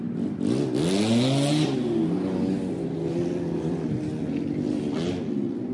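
An engine running in the background, its pitch rising and falling repeatedly, loudest about a second in when a hiss joins it.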